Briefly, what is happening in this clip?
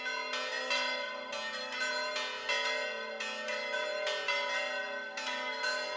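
The four bells of a church tower ringing a full peal.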